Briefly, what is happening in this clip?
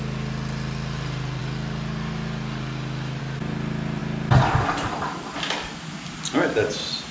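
Toro TimeCutter SS5000 zero-turn mower's engine being key-started on choke.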